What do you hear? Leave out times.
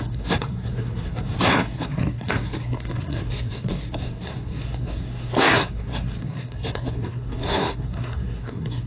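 Dog working a plastic puzzle feeder with its nose and mouth: scattered clicks and scrapes as the plastic covers and disc are pushed around.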